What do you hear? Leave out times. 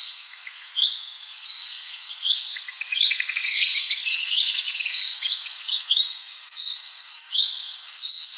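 Small songbirds chirping and singing.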